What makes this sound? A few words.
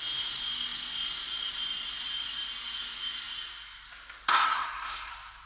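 RC helicopter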